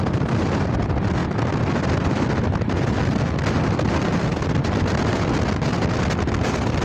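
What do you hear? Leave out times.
Road noise from a moving car.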